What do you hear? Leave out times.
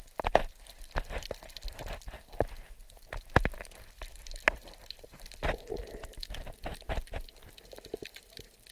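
Muffled underwater sound of a snorkeler's action camera in its waterproof housing: water sloshing and knocking on the case.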